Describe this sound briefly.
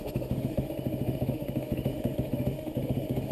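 Yamaha WR450F's single-cylinder four-stroke engine running as the bike is ridden.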